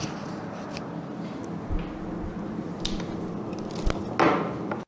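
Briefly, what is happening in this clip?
Handling noise from a clip-on lavalier microphone being fixed to a shirt: fabric rustling, scratching and small clicks.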